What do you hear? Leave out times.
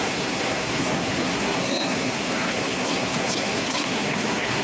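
Small river rushing steadily over rocks, with short high chirps now and then above the water.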